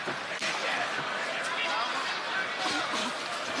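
Arena crowd noise with scattered shouts around a cage fight, broken by two sharp smacks, about half a second in and again near three seconds.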